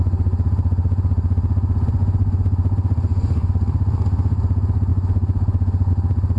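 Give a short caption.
Side-by-side UTV engine idling steadily, heard from inside the cab as an even, unchanging low drone.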